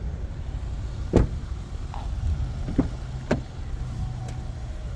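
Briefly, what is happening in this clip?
Cadillac XT5 SUV doors being worked.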